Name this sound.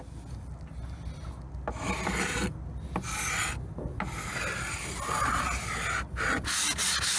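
paint scraper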